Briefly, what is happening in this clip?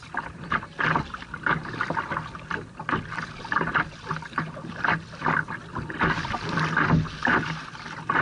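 Choppy water splashing and slapping against a kayak's hull, a continuous irregular patter of small sharp splashes.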